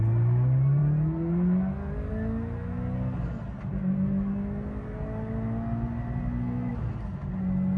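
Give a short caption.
Subaru WRX STI's turbocharged EJ20 flat-four at full-throttle acceleration through a Kondo Engineering full-titanium competition exhaust, heard from inside the cabin.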